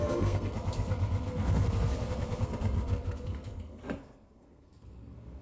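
Royal Enfield Bullet's single-cylinder engine running just after a kickstart, its first start after sitting for over a month, swelling and falling in loudness for about four seconds. Then comes a click and the engine sound drops to a much quieter, steady low rumble.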